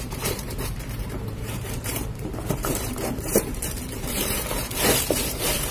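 Plastic packaging crinkling and rustling as a box is opened and a plastic-bagged item is pulled out, with many small crackles that grow louder and busier in the last couple of seconds.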